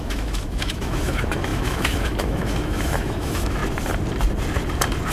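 Paper letters and envelopes rustling and flicking as a bundle of mail is leafed through by hand, with irregular small crackles throughout.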